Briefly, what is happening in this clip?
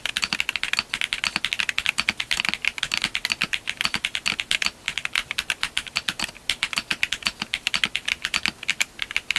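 Continuous fast typing on a stock, unmodified Monsgeek M1W mechanical keyboard fitted with Akko Piano V3 Pro switches and PBT OEM-profile keycaps.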